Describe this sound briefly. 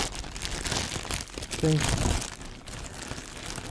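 Clear plastic packaging bag crinkling and crackling as it is handled, with a burlap bag inside.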